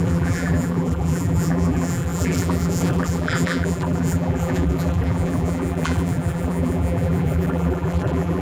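Pencil drawing on paper, a soft steady scratching and rubbing, with two light taps about three and a half and six seconds in.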